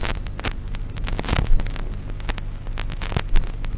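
Stylus running in the lead-in groove of a vinyl LP before the first track: surface crackle and hiss over a steady mains hum, with a loud pop at the start and a few more pops spaced about a second and a half apart.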